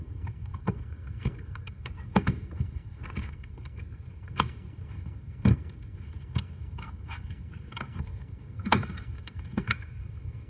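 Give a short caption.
Scattered plastic clicks, taps and knocks as a ToolKitRC M4Q charger's plastic case is handled and prised open by hand, over a low steady hum.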